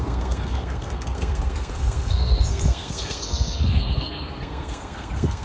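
Outdoor ambience: a steady low rumble on the microphone, with faint bird chirps around the middle.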